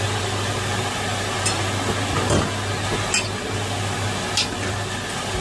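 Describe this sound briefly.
A metal spoon knocking against a steel cooking pot while chicken is stirred into the spice paste.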